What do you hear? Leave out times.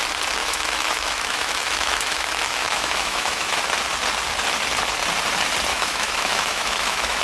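Steady rain falling, its drops making many small ticks on a surface.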